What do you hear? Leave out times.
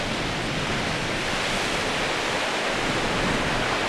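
North Sea surf breaking on the beach, a steady wash of noise.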